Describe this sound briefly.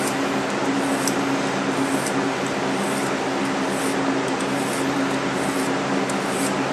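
About a dozen short, faint scraping strokes of a small Swiss Army knife blade drawn along a Gatco Tri-Seps ceramic sharpener, putting an edge back on a dull blade. A box fan hums steadily underneath and is the louder sound.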